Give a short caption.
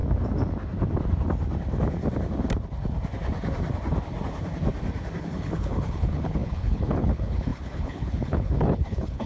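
Steam-hauled passenger train running, heard from an open coach window: a steady loud rushing noise with the wheels clicking irregularly over the rail joints.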